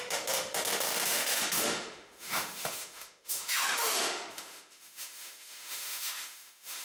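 Protective plastic film being peeled off kitchen cabinet doors: crinkling and rustling plastic, with loud pulls about one and a half seconds in and about three and a half seconds in, fainter toward the end.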